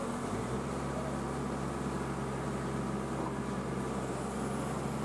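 Heavy diesel engine running steadily under load, its note shifting about half a second in.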